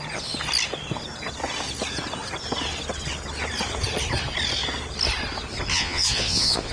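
Birds chirping in short high calls, in two clusters near the start and toward the end, with a few scattered light knocks over a low background rumble.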